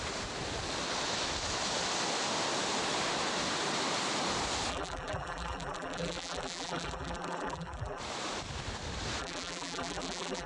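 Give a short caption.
Sea surf breaking and washing ashore, with wind buffeting the microphone.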